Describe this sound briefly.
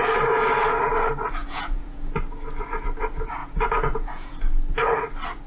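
Marker pen drawing lines on paper: a series of short, irregular scratchy strokes, some with a faint squeak, as a triangle, a dashed altitude and a right-angle mark are drawn.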